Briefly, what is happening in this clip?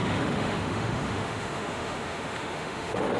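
Steady heavy rain of a thunderstorm.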